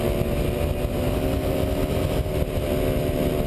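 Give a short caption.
Yamaha FZR250 Phazer's engine pulling up through the gears.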